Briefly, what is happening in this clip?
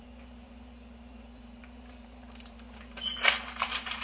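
Shredded cheddar cheese sprinkled by hand over a pizza resting on crinkled aluminum foil: quick dry ticking and crackling of shreds and foil in two spells.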